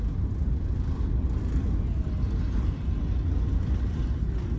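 Wind buffeting the microphone on the open deck of a moving car ferry: a heavy, unsteady low rumble with no clear tone.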